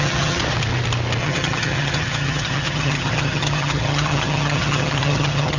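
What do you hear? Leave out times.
Hooves of a horse trotting fast on asphalt while pulling a cart: a rapid, continuous clip-clop over a steady low rumble.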